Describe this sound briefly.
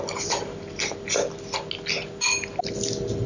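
Close-miked chewing and wet mouth smacks of someone eating creamy macaroni and cheese off a spoon, heard as a string of short, irregular clicks over a faint steady hum.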